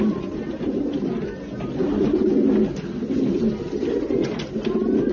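Racing pigeons cooing, a steady run of overlapping low coos without a break.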